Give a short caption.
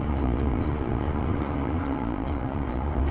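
Road and engine noise heard from inside a car cruising on a highway: a steady low rumble.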